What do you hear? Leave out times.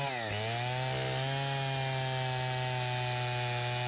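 Stihl 070 two-stroke chainsaw running at full throttle as it rips lengthwise along a pine log.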